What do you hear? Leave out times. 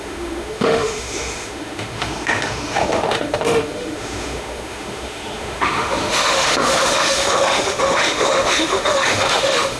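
Metal spoon knocking and scraping against a metal cooking pot: five separate clinks.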